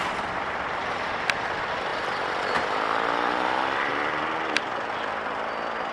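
Steady expressway traffic noise. In the middle an engine note rises and then falls as a vehicle passes. A few sharp clicks are heard through it.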